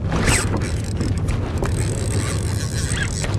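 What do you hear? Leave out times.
Spinning fishing reel being cranked.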